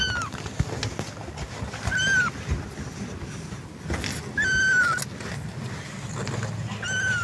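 Young kittens mewing faintly: four thin, high-pitched cries a couple of seconds apart, the third one drawn out longer. A few soft knocks come in between.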